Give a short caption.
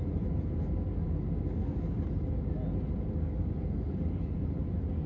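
Steady low drone of jet aircraft engines in flight.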